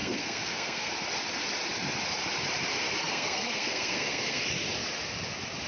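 Sea waves breaking and washing over shoreline rocks: a steady surf wash.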